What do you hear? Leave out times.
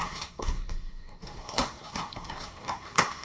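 Card packs and a cardboard hobby box being handled: irregular crinkling, rustling and light taps as the wrapped hockey card packs are pulled out of the box and stacked.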